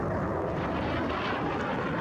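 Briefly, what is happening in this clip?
Loud, steady jet engine noise from F-4 Phantom II fighters flying past, from their twin J79 turbojets.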